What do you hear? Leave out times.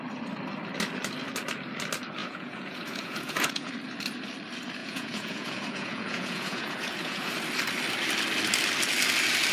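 Battery-powered Trackmaster toy train motors whirring, with the wheels rattling over plastic track.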